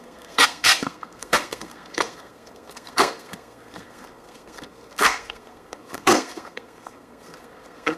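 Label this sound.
slime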